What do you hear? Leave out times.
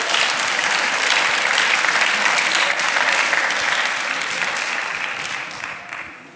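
Audience applauding in a hall.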